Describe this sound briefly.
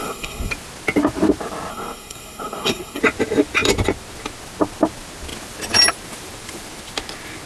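Small steel gearbox parts of an Adler MB250 engine clicking and clinking against each other and the aluminium crankcase as the gear shift mechanism is fitted by hand. Irregular sharp clicks, some with a short metallic ring.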